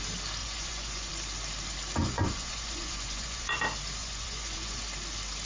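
Chana dal in tomato and spice gravy simmering in a pot: a steady soft hiss, broken by a few brief knocks about two and three and a half seconds in.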